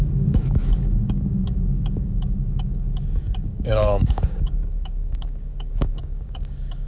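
Steady low rumble and hum throughout, with scattered light taps and a short mumbled voice about halfway through.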